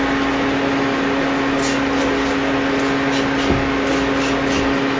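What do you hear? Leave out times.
Trigger spray bottle squirting cleaner onto a bike rim.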